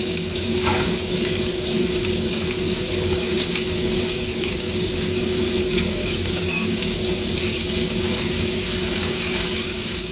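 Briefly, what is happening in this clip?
Lumpiang shanghai spring rolls deep-frying in a pot of bubbling oil, with a steady sizzle, while diced meat sizzles in a flat pan beside them as it is stirred with a utensil. There are a couple of faint clicks, and a steady hum runs underneath.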